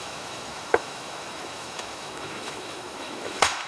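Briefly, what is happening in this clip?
Axe chopping firewood on a wooden chopping block.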